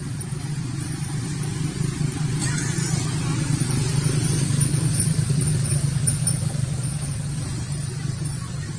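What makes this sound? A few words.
engine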